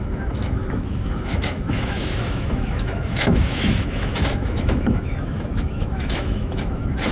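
Champagne splashing out of a bottle onto a fibreglass boat deck, followed just before the midpoint by a sharp knock as the glass bottle is set down on the deck, with a few lighter knocks after it.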